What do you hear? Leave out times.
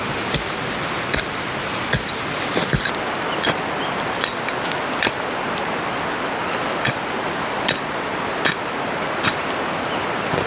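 Short-handled chopping tool striking into soil, roots and brush while clearing ground.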